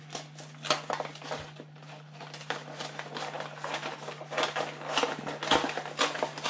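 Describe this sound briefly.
A knife cutting and prying open a small cardboard and plastic trading-card box.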